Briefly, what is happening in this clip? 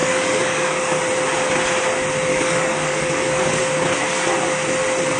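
Pet grooming blower (high-velocity dryer) running steadily through its hose, a constant motor whine with rushing air, as it blows out a cat's coat.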